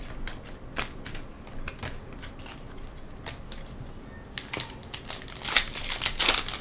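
Foil trading-card pack wrapper being torn open and crinkled. A few light ticks of cards being handled come first, then the crinkling turns dense about four and a half seconds in and is loudest near the end.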